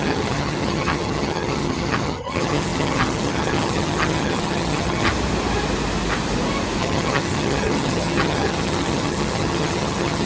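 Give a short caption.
Burney Falls, a 129 ft waterfall of many streams spilling down a cliff into a pool, rushing steadily as an even hiss of falling water.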